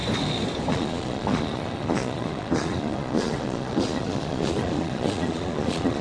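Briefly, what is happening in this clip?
Coal hopper cars of a freight train rolling steadily past close by: a continuous rumble and clatter of steel wheels on rail.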